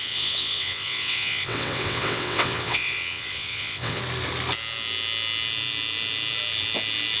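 Electric tattoo machine buzzing steadily as it works ink into skin. Twice in the first half the steady buzz gives way for about a second to a rougher hiss.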